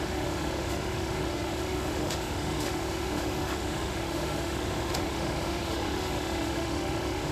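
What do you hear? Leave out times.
Concrete line pump and truck mixer running steadily while concrete is fed into the pump's hopper: a constant engine drone with an even hum and a few faint clicks.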